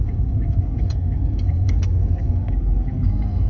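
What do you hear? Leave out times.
Steady low rumble with a few light clicks and taps scattered through it.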